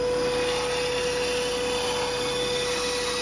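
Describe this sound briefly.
Wood lathe running at high speed while a turning tool cuts into a spinning ambrosia maple blank, roughing it down.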